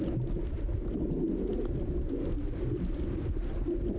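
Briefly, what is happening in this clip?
Muffled underwater sound picked up by an action camera in its waterproof housing: a steady, loud low rumble of moving water, with almost nothing in the higher pitches.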